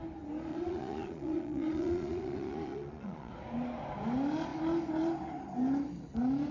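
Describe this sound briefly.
Drift car's engine revving hard, its pitch climbing and dropping again and again as the car slides sideways through the course, over the hiss of spinning, screeching tyres.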